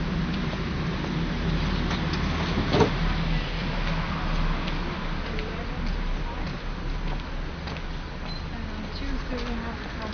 at the terminus of line 1, waiting, browsing around
(Sony PCM D50, OKM2)
Oberösterreich, Österreich, 7 September 2020, ~20:00